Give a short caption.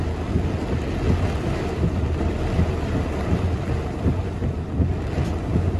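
Heavy rain and strong storm wind heard from inside a moving van: a steady, loud rush with a deep rumble underneath.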